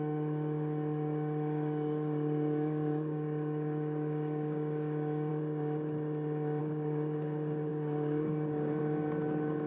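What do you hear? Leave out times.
Kubota excavator's diesel engine running at a steady speed, holding one even pitch.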